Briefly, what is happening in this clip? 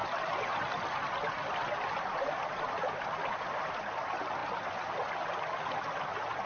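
Recorded calm water sound: a steady wash of running, trickling water.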